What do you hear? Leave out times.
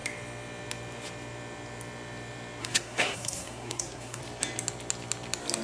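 Small sharp clicks and cracks of pliers working on the plastic and metal parts of a diecast model car, over a steady mechanical hum.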